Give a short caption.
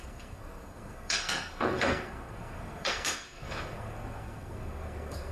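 Metal transmission parts and tools being handled: a series of sharp clinks and clatters.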